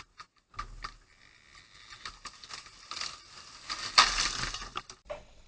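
Rustling and crunching in dry brush and debris, with scattered sharp clicks, as someone moves about and handles things on the ground. The noise is loudest about four seconds in and cuts off abruptly near the end.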